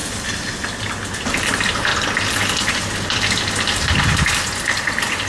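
Wontons deep-frying in a small saucepan of hot oil, sizzling steadily with a constant patter of fine crackles.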